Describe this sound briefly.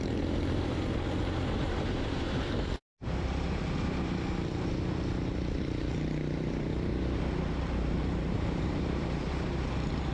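Motorbike engine running at riding speed under heavy wind rush on the microphone, its pitch rising and falling with the throttle.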